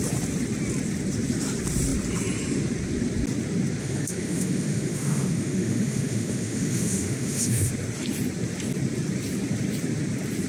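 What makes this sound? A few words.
water pouring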